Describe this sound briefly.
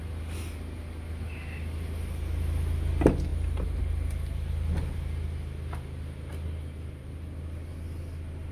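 Subaru Outback's engine idling, a steady low hum heard inside the cabin.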